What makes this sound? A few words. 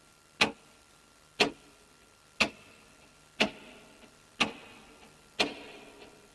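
clock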